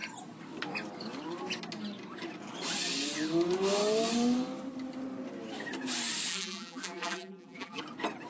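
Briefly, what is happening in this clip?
Power drill run in repeated short bursts into the wooden frame, its motor pitch rising and falling as the trigger is squeezed and released. Knocks and clicks of wood and tools being handled come in between.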